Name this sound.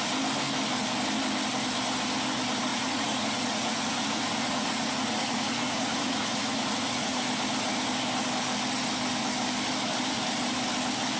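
boat engine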